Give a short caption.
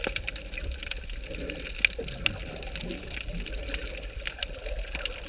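Underwater ambience heard through an underwater camera.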